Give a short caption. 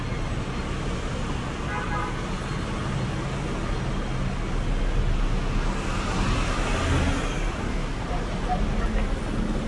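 City street traffic: a steady rumble of passing vehicle engines.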